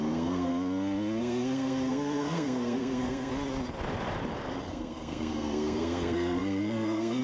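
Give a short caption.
Enduro motorcycle engine revving hard, its pitch climbing and dropping again and again as the rider accelerates, shifts and backs off through a race special test, heard close up on board.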